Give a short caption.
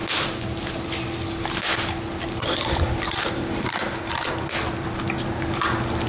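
Bubble wrap covering the floor crackling and popping underfoot in irregular sharp clicks as a Siberian husky steps about on it.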